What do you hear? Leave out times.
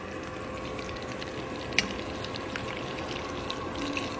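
Grape leaves being stirred in a pot of hot, slightly oiled water with a metal slotted spoon.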